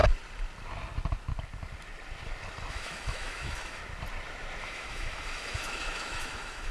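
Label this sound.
waves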